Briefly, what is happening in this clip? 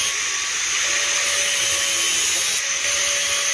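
Angle grinder running with an abrasive cut-off disc, cutting through the protruding ends of metal bolts: a steady motor whine under a grinding hiss whose brightness shifts several times as the disc bites.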